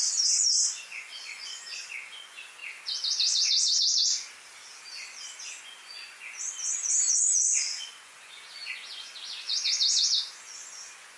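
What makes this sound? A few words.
bird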